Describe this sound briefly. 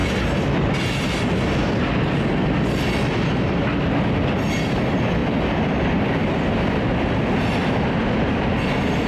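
CSX freight train of tank cars rolling past at speed: a steady heavy rumble of steel wheels on rail.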